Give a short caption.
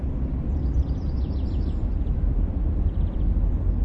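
City park ambience: a steady low rumble of distant traffic with birds chirping now and then.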